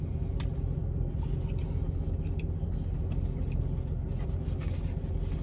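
Steady low hum of a running car heard from inside the cabin, with faint chewing and a few soft clicks as two people eat sandwiches.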